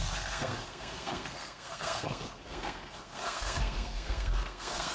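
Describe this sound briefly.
Small flour mill running, its steady hum and hiss joined by the patter of freshly milled flour pouring from its chute.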